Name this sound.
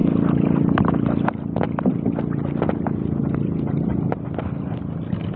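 boat engine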